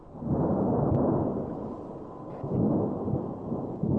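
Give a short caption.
Thunder from a nearby storm.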